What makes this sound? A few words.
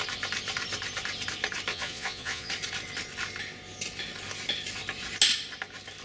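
rustling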